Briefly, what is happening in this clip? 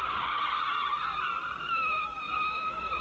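Car tyres squealing in a long screech with a wavering pitch as the car is driven hard.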